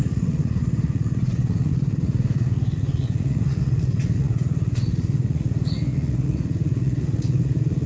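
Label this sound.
engine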